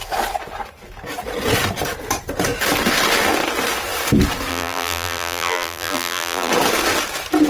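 Thin plastic bag and packing paper crinkling and rustling as they are handled and pulled out of a cardboard box, with a couple of short knocks.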